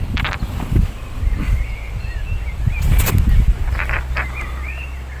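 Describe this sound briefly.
Small jasper rocks handled in the hand and set against larger stones.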